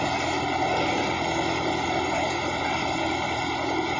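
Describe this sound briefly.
Tractor-driven paddy thresher running steadily, its threshing drum and the tractor engine making a loud, continuous mechanical noise as it threshes rice and blows out straw.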